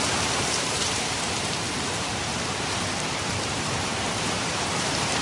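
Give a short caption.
Heavy rain pouring onto a flat concrete rooftop: a dense, steady hiss and splatter.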